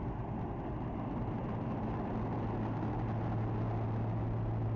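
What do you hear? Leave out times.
Laverda M305 combine harvester running as it threshes barley.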